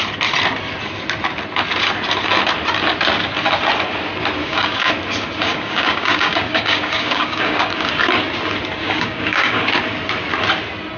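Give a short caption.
Clear plastic cup clattering on a marble tile floor as kittens bat it about: quick irregular light clicks and knocks, with a few sharper louder knocks.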